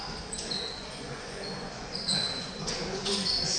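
Table tennis ball clicking off bats and the table during a rally in a large hall, with short high squeaks from players' shoes on the floor and background voices.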